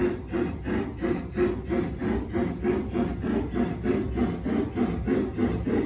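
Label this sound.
model train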